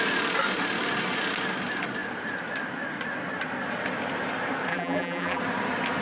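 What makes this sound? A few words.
white cane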